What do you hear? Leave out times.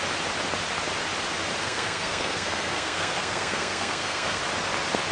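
Steady hiss and faint low hum of an old film soundtrack.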